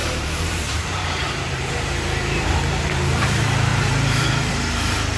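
Low, steady rumble of a motor vehicle's engine, swelling to its loudest a little past the middle and easing near the end.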